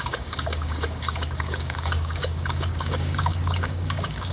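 Pit bull chewing and biting fresh garden leaves: irregular crisp crunches and small snaps of torn leaf, over a steady low hum.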